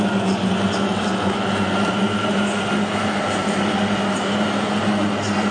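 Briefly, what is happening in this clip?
Outboard engines of racing boats running together in a steady drone.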